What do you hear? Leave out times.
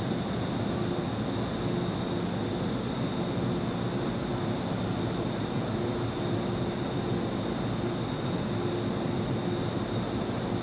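Steady station-platform ambience: an even, unchanging background noise with a constant high-pitched whine running through it.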